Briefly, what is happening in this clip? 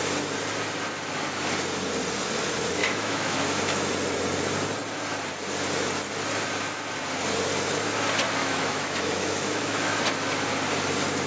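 Badger shear shredder running under load, its shafts grinding and crunching through palm tree material, over a steady low drone from the machine's drive. The grinding swells and eases a few times as the load in the hopper shifts.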